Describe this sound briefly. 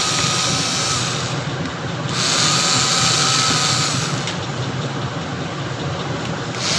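Cordless electric screwdriver backing out the screws of a laptop's bottom cover.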